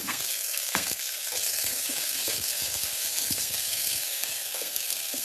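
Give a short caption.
Freshly added sliced onions sizzling in hot mustard oil in an aluminium pressure cooker, with a steady hiss of frying. A wooden spatula stirs them, scraping and knocking against the pan bottom at irregular moments.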